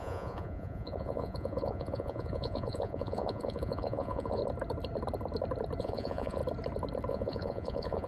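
Exhaled breath blown through a tube into a flask of bromothymol blue solution, bubbling steadily with rapid small pops. The bubbling starts about half a second in.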